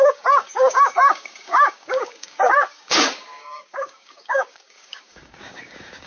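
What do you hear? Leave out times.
Hunting dogs barking in a fast, steady run, several voices overlapping at times.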